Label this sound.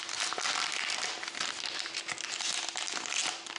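foil wrapper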